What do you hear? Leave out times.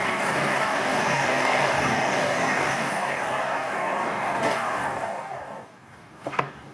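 Philips HR7776 food processor's 1300 W motor running with the chopping blade, cutting tomatoes to a coarse mash.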